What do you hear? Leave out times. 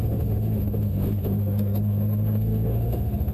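Race car engine heard from inside the stripped-out cabin, running loud under way with a low drone. Its pitch steps up and down a few times as the driver changes revs.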